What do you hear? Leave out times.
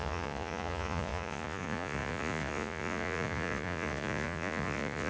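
O gauge three-rail electric model trains running on the track, a steady rolling rumble and clatter of metal wheels on the rails.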